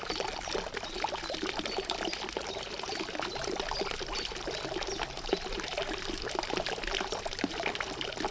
Ottilienquelle, Paderborn, Deutschland - Ottilienquelle ueber Wasser
a fountain
of reciprocity
back and forth
appreciating
every offer of yours
never
complaining
about
one of your moves
or moods
a place for swimming
out in the open
sky
Nordrhein-Westfalen, Deutschland, 11 July